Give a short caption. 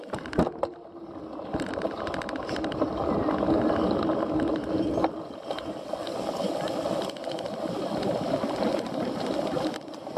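Cyclocross bike ridden over a rough off-road course: continuous tyre and rattling noise with many sharp knocks and clatters from the bike.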